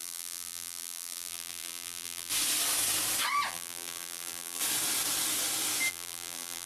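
Irish whiskey hissing and sizzling loudly in a hot cast-iron skillet of steak fat as it flares into a flambé, burning off the alcohol. The hiss starts suddenly and holds steady, with a brief sharp sound about three and a half seconds in.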